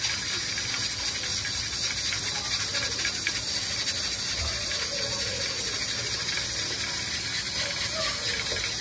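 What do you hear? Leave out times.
Beef stock (yakhni) being poured in a steady stream from a pot into a large steel pan of beef and gravy, with no break in the flow.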